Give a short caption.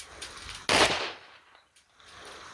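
Ruger Mark III Hunter .22 LR pistol firing single shots.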